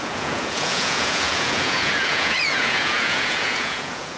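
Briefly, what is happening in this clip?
Water noise heard through an underwater action camera's housing.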